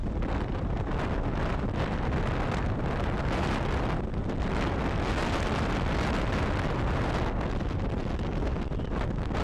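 Wind buffeting the microphone of a phone riding along on a moving motorcycle: a loud, steady rushing that is heaviest in the low end and covers any engine sound.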